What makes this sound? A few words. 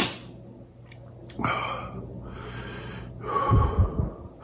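breathing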